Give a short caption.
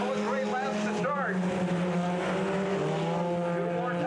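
Several sport compact race cars racing on a dirt oval, their engines running hard. The engine pitch rises and falls over and over as the drivers get on and off the throttle through the turns.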